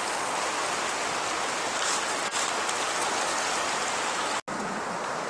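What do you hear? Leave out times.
Grand River water rushing steadily over a low weir, white water breaking across the current.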